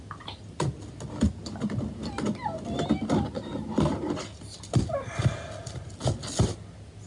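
Irregular taps, knocks and light clatter of small objects and card being handled on a hard surface, a few louder knocks in the second half.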